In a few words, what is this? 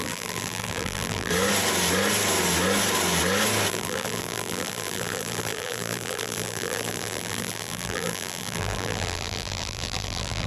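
diesel engine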